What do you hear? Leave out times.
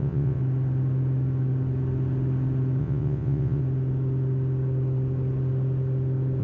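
Steen Skybolt biplane's piston engine and propeller running steadily in cruise flight, heard from the open cockpit.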